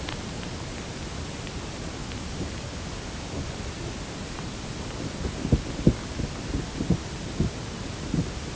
Bourguignons, France - Mole digging
This strange recording is simply a mole digging a tunnel. I saw a mound moving, so walking very cautiously, I put a contact microphone into the mound... and I heard it was working. Great ! As this, you can hear it digging (very deaf small sound) and after pushing the clay outside (noisy clay movements). And again and again and again. At the end of the recording, the microphone made a jump into the mound, collapsing !